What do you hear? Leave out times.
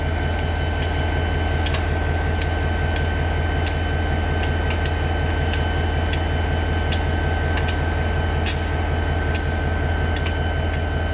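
Diesel locomotive No. 501 idling with a steady low hum.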